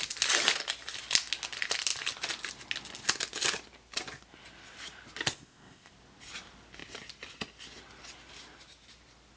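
A foil Pokémon trading card booster pack wrapper being torn open and crinkled, in dense crackling for about four seconds. Then come sparser, fainter rustles and clicks as the cards are pulled out and handled.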